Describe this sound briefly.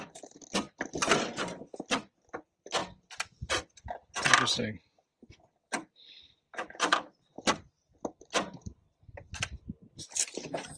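Irregular clicks, knocks and key jangles from working the controls of a riding mower with its engine off, testing whether the cleaned PTO switch now passes power; no power reaches the PTO.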